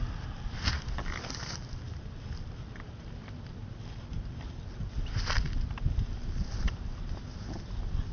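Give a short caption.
Wind buffeting the microphone: a steady low rumble, with scattered short knocks and rustles.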